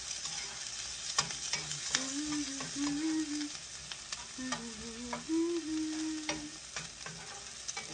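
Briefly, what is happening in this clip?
Chopped onion and garlic sizzling in hot oil in a frying pan, stirred with a metal spoon that clicks and scrapes against the pan now and then.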